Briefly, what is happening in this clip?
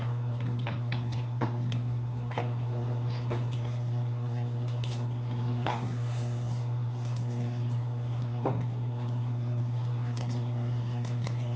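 Boiled crab leg shells being cracked and pulled apart by gloved hands: a scatter of short, sharp cracks and clicks, over a steady low hum.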